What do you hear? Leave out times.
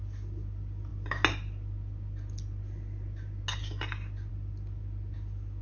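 A tablespoon clinking against the mixing bowl as spoonfuls of dry ingredients go onto the whipped egg mixture.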